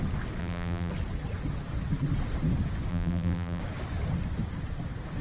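Wind rumbling and buffeting on the microphone aboard a sailboat under way, in irregular gusts, with water noise underneath.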